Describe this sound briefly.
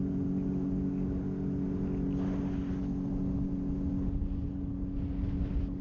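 Sea-Doo personal watercraft's engine running at a steady cruise.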